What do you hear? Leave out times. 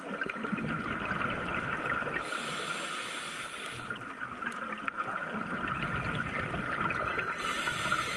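Scuba diver breathing through a regulator underwater.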